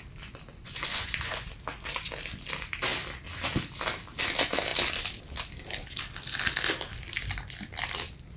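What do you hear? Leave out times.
Shiba Inu puppies scrabbling on a padded fabric dog bed and pawing and mouthing a fabric toy.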